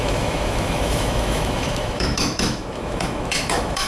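Metal spoon clinking against a small copper saucepan while stirring soy sauce with bonito flakes: a quick run of sharp clinks starts about halfway through, after a faint steady hiss.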